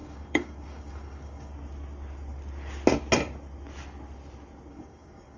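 Kitchen utensils clinking against a stainless steel pot as salt is added to seasoned meat: one sharp click under half a second in, then two quick, louder knocks a little past halfway, over a low steady hum.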